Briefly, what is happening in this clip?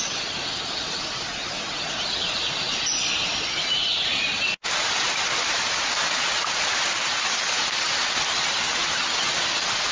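Outdoor birdsong ambience: many short chirps and calls over a soft background hiss.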